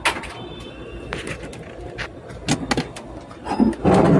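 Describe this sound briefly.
Handling noises on a workbench: a few light clicks and knocks.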